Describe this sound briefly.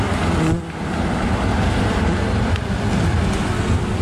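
Honey bees buzzing in flight at a hive entrance. A steady drone of many wings, with single bees' hums rising and fading as they pass close by.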